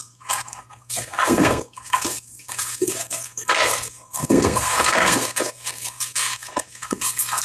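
Irregular rustles and soft knocks, like objects being handled, with a faint low hum underneath.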